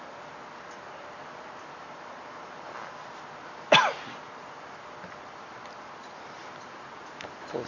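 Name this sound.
cough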